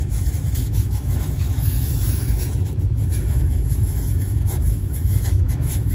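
Black Sharpie permanent marker moving over paper in short strokes as a wavy outline is drawn, a faint scratching, over a steady low rumble.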